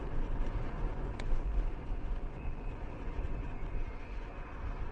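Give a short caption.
Wind gusting over the microphone of a camera on a moving bicycle, a deep buffeting rumble, with tyre noise from the path underneath.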